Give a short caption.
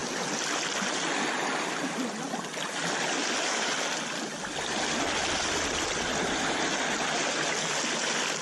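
Small sea waves washing in on a pebble shore.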